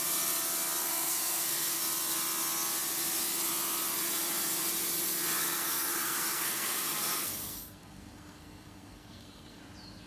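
Wood-Mizer bandsaw sawmill sawing through a log: a loud, steady hiss of the blade in the cut over a steady hum, stopping abruptly about seven and a half seconds in. After that only a quieter background with a few faint bird calls.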